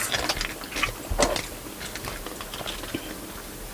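Close-up eating sounds: chewing and wet mouth clicks and smacks, busiest in the first second and a half with one louder mouth sound, then sparser.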